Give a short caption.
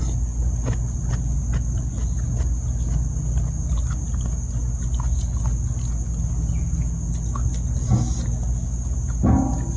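Steady high-pitched chorus of crickets.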